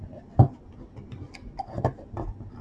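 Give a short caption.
Metal loom hook clicking and scraping against the pegs of a round knitting loom as stitches are knit off: scattered light clicks.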